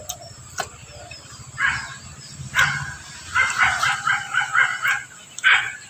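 Short animal calls in the background: a couple of single calls, then a quick run of them in the middle, then two more near the end.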